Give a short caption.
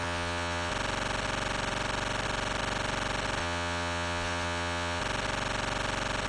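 A steady, unchanging hum at a low level, made of many tones at once.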